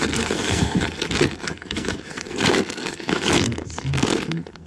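Plastic soft-bait packets crinkling and rustling as hands rummage through a soft tackle bag, dying down near the end.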